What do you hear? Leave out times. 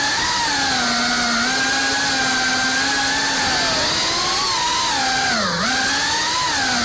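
FPV drone's brushless motors whining, the pitch rising and falling constantly with throttle changes.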